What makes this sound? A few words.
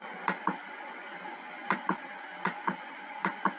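computer mouse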